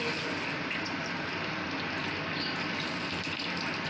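Cornflour-coated chicken pieces frying in hot oil in a pan: a steady sizzle with scattered small crackles and pops as pieces are added.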